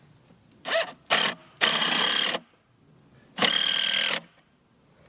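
Cordless drill driving screws into a wooden footing form box: two quick bursts of the motor about half a second in, then two longer runs of nearly a second each.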